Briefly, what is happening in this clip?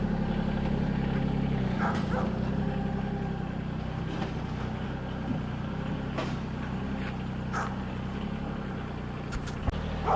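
Mahindra 4010 HST compact tractor's diesel engine running steadily as it works with its front loader.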